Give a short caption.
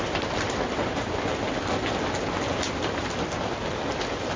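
Wood campfire crackling with scattered sharp pops, over a steady hiss of rain on the teepee's canvas.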